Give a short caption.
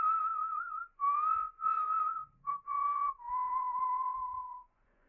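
A person whistling a slow, meandering tune in long held notes that glide from one to the next.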